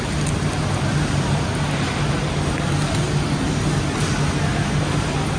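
Steady low drone of background room noise in a large hall, with a continuous low hum. A brief rustle about five seconds in.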